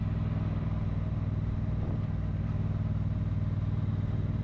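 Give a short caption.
A road vehicle's engine running at a steady speed while driving, a constant low drone of engine and road noise.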